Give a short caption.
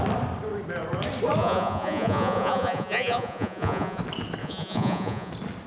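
Basketball game in a gymnasium: a ball bouncing on the court floor amid repeated sharp impacts and players' voices calling out, all echoing in the hall.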